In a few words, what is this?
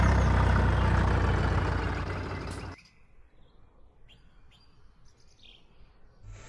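birds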